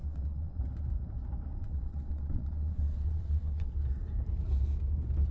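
Jeep driving over a rough gravel track, heard from inside the cab: a steady low rumble of engine and tyres with faint scattered ticks.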